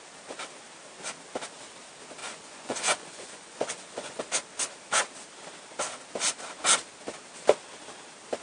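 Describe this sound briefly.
Felt-tip marker drawing on paper.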